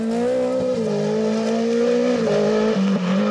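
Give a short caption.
Rally car engines at full throttle, the pitch climbing and dropping again and again with gear changes and lifts for corners.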